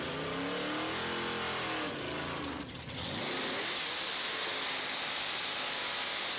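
Lowered red truck's engine revving up and down a few times, then held at high revs from about three seconds in while the rear tyre spins on the pavement in a burnout. The revs drop away at the very end.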